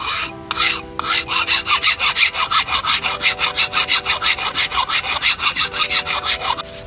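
Rapid back-and-forth rasping strokes of a hand tool working on a part, about six strokes a second, starting with two short bursts and then running evenly until near the end.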